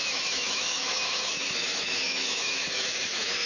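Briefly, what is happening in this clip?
Electric angle grinder with a wire wheel scouring rust off a steel rear axle housing tube, a steady whir with a rough scraping hiss.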